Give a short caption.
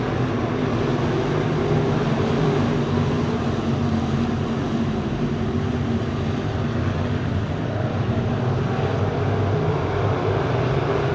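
A field of crate late model dirt-track race cars running laps together, their crate V8 engines blending into one loud, steady drone.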